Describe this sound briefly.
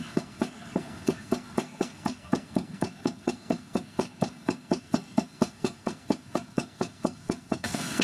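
Cleaver chopping garlic on a thick round wooden chopping block.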